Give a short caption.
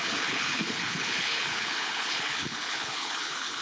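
LMS Ivatt Class 2 2-6-0 steam locomotive 46512 releasing steam in a loud, steady hiss.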